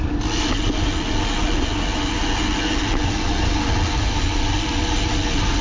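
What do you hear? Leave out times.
Wind buffeting the camera microphone and rolling noise from riding along a paved path, a steady low rumble.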